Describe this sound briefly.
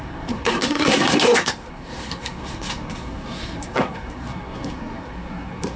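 A tarot deck being shuffled by hand.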